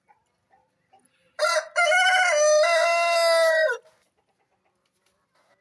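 Rooster crowing once, starting about one and a half seconds in: a short opening note, a brief break, then a long held note that drops in pitch at the end, about two and a half seconds in all.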